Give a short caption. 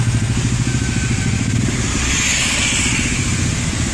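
Motor vehicle engine running steadily, like a motorcycle nearby.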